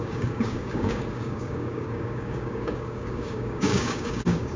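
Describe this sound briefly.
Cooking at a stockpot: broth splashing and bubbling as food is added and moved about, with several sharp clinks of a utensil and a glass lid against the metal pot.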